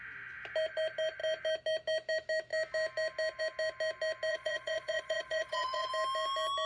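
Several NOAA weather radios sounding their alert alarms for the weekly test broadcast. A fast beeping starts about half a second in, about four beeps a second. A steady tone joins partway through, and around five and a half seconds in rising, siren-like tones layer on as more radios go off together.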